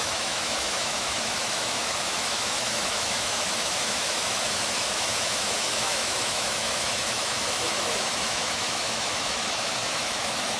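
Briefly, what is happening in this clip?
Waterfall pouring over rock into a pool.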